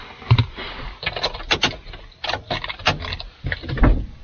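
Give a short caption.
Irregular clicks, knocks and rattles of hands handling parts inside a vehicle during a car-stereo install.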